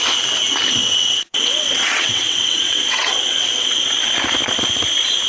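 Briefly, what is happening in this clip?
Steady high-pitched insect chorus of the tropical forest, several constant tones layered together, with a few sharp clicks over it.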